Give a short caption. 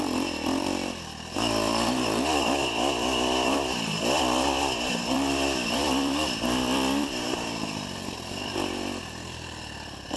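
Dirt bike engine revving up and down over and over as the throttle is opened and closed on a rough trail, with rattles and knocks from the bike over bumps.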